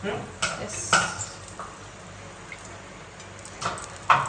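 Metal spatula and ladle clinking against non-stick frying pans, several sharp knocks, over a faint steady hiss. Near the end, melted oil and dalda drip from a ladle onto the pan.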